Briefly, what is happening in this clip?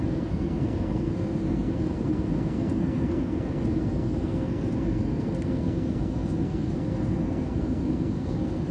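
Airbus A320neo cabin noise on final approach, heard from a window seat beside the engine: a loud, steady rush of engine and airflow with a low hum and faint steady whining tones, unchanging in level.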